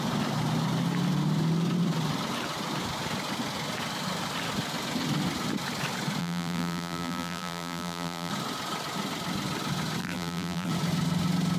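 A car engine running with a low hum, louder in the first two seconds and again near the end, with a few faint clicks.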